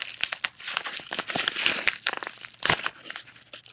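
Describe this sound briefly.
A mailed package being opened by hand.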